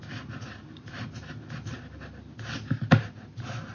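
Soft scratching and rubbing strokes of a hand working a computer pointing device, dragging and clicking to paint brush strokes, with one sharper click about three seconds in. Breathing close to the microphone.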